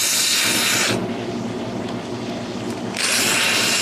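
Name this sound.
power drill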